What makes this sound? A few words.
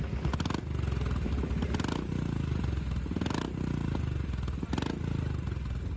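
motorcycle exhaust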